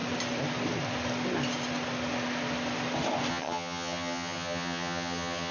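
Spatula stirring chicken in an aluminium kadai, knocking against the pan a few times; the loudest two knocks come a little past halfway. A steady hiss and low hum run underneath.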